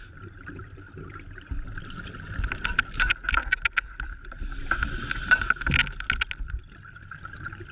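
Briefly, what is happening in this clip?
Scuba diver's breathing heard underwater through a regulator.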